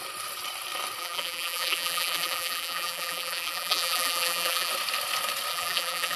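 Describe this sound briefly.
Sliced onions frying in hot oil in an aluminium pot.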